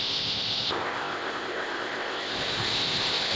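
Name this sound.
waterfall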